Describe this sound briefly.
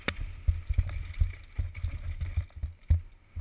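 Mountain bike ride down a rough forest trail heard from the rider's camera: a low rumble with many irregular knocks and rattles as the bike hits bumps and roots.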